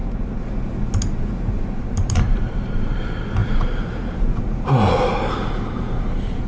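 A few computer mouse clicks, then about five seconds in a person's short sigh falling in pitch, the loudest sound.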